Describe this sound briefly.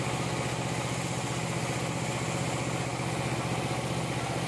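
A band sawmill running steadily, its band blade sawing lengthwise through a large log, over a constant drone from the mill's drive.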